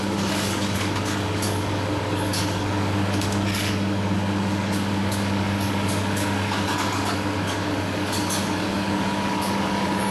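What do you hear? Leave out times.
Hydraulic excavators' diesel engines running steadily during building demolition, with scattered clanks and crashes of metal and debris as the bucket tears at the structure.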